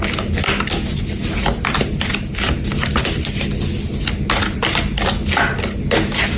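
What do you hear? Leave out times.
A deck of tarot cards being shuffled by hand: faint, irregular clicks and flicks of the cards.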